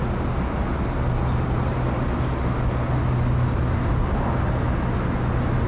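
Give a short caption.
Steady outdoor city rumble of road traffic.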